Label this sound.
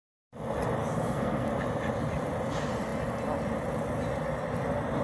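background rumble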